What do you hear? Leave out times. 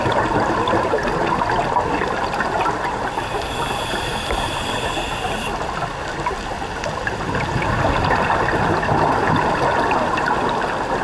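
Underwater scuba breathing through a regulator.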